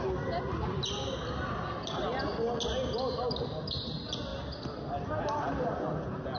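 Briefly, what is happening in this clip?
Basketball game on a hardwood gym floor.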